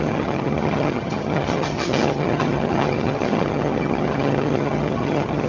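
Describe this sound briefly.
Narrow-gauge train in motion behind a Px48 steam locomotive: the steady rumble and rattle of the coach's wheels on the rails.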